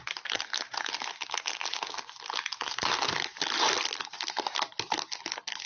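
Plastic wrapper of a Donruss basketball cello pack crinkling and tearing as the pack is pulled from the box and ripped open by hand. It stops shortly before the end.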